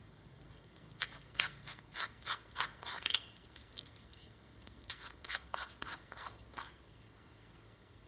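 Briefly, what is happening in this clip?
Small plastic screw caps of a contact lens case being twisted and handled close up, making runs of quick sharp clicks.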